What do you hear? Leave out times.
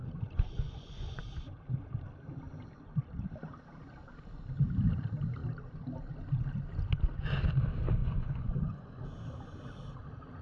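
Scuba diver breathing through a regulator underwater.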